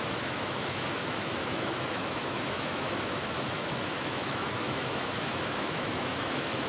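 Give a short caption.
Heavy rain pouring steadily onto a paved courtyard and potted plants: a dense, even hiss that holds at one level.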